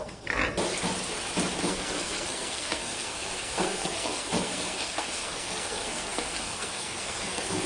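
Steady rain falling, an even hiss that starts abruptly about a second in, with a few faint short knocks through it.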